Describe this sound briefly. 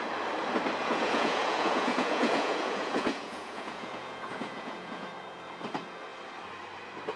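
KiHa 40 diesel railcar passing.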